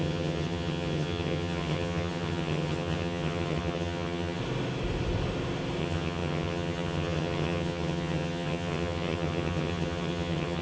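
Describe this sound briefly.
Kia HC800 horizontal machining center running with a steady mechanical hum. A deeper low hum comes and goes several times as the axis drives move the spindle head along its travels.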